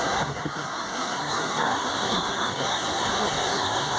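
Steady rushing noise of wind and water alongside a moving ship.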